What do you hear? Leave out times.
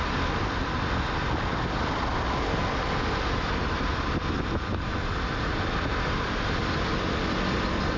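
Motorcycle riding at steady cruising speed on a highway: continuous wind rush and road noise on the rider's camera microphone, with the bike's small single-cylinder engine running steadily underneath and traffic around it.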